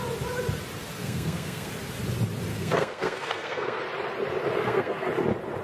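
Thunderstorm: heavy rain pouring steadily under low rolling thunder, with a sharper crack of thunder about two and a half seconds in.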